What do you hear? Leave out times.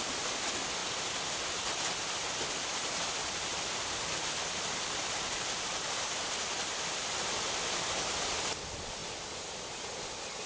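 Water pouring over the top of a beaver dam, a steady rushing hiss.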